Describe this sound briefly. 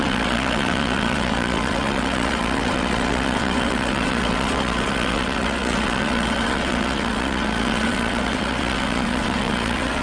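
John Deere 317 garden tractor's twin-cylinder engine running steadily at a constant speed while the tractor drives through snow.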